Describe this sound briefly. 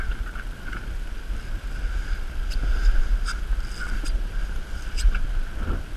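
Wind buffeting a body-worn action camera high up a sailing yacht's mast, heard as a steady low rumble with a faint steady whine. Scattered light clicks and knocks, about a dozen, come from the climber's harness hardware and the rigging.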